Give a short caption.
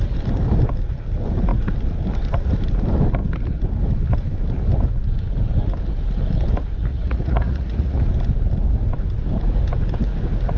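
Wind buffeting the microphone of a camera worn by a cyclist riding a road bike at speed: a loud, steady low rumble, with scattered light clicks and knocks throughout.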